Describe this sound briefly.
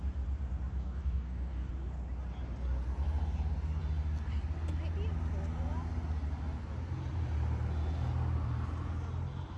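City street traffic: cars driving through an intersection and past.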